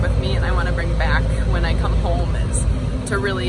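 Indistinct voices talking, one of them high-pitched, over a steady low rumble.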